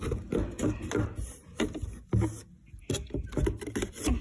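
Small plastic toy figures being tapped and knocked against a cardboard box: about half a dozen irregular short knocks.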